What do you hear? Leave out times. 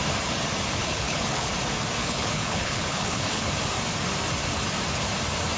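Mountain waterfall.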